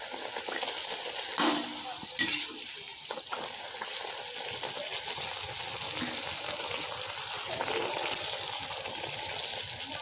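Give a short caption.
Hot oil sizzling steadily in a kadai as a pitha deep-fries.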